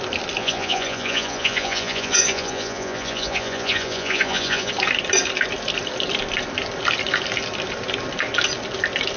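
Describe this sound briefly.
Battered chicken lollipops deep-frying in hot oil on a medium flame: a steady sizzle full of small crackles, with a few sharp pops.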